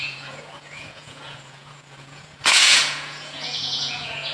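A single sharp shot from a homemade .25-calibre (6.35 mm) PCP air rifle, about two-thirds of the way in, dying away within half a second.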